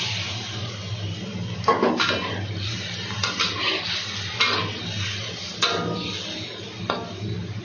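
A little water poured into a hot steel wok of chicken and thick soy sauce sizzles, then a metal spatula stirs it, scraping and clinking against the wok about once a second. A steady low hum runs underneath.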